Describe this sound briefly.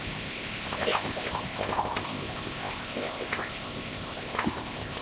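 Shallow stream running over a stony bed: a steady rush of flowing water.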